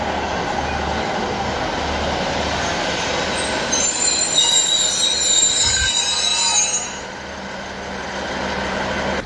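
A two-car diesel multiple unit pulls out, running steadily over the rails. About four seconds in its wheels squeal in high, ringing tones for around three seconds, then the sound dies down. Near the end it cuts off suddenly to a quieter station background.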